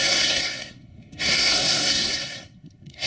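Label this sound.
electric drill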